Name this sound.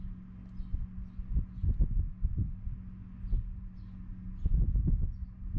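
impact driver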